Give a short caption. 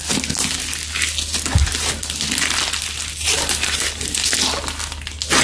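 Crunchy slime mixed with sprinkles, stretched, folded and squeezed by hand, crackling.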